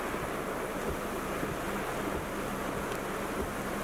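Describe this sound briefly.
Heavy typhoon rain pouring steadily, heard from inside a car, with many small irregular hits of drops on the body.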